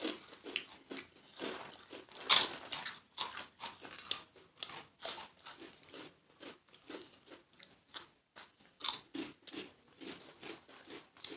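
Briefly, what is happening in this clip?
Two people biting and chewing crisp fried papad.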